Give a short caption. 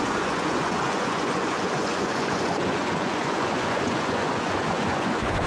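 Small mountain creek rushing over rocks and small rapids: a steady, unbroken rush of whitewater.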